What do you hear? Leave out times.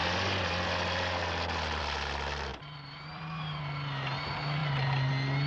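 A CVR(T) Scimitar light tank driven hard over rough ground, its engine note rising and falling again and again as it revs and eases off.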